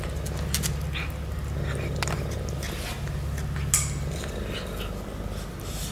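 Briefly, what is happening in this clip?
Domestic cat purring steadily while it eats, with wet chewing and lip-smacking clicks over the low purr.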